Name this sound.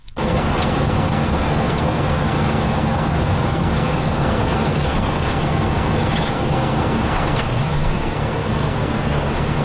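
tractor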